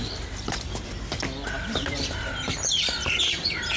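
Small birds in the trees chirping, with short high chirps and a few brief whistled notes; sharp ticks come at intervals of under a second.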